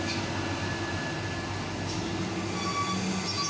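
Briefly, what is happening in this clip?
Heavy truck's diesel engine running steadily.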